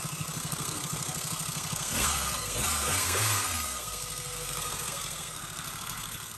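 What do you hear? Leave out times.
A 1995 Suzuki Jimny Sierra's 1.3-litre eight-valve four-cylinder engine idling with an even pulse, its valves freshly adjusted.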